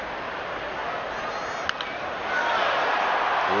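Crack of a baseball bat meeting a pitch, one sharp report about two seconds in, heard over a steady ballpark crowd. The crowd noise swells after the hit as the line drive carries to right field.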